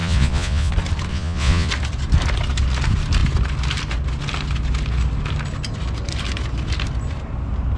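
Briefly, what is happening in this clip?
Aluminium foil crinkling in quick irregular crackles as gloved hands fold it up around a rack of ribs. A steady low hum runs underneath.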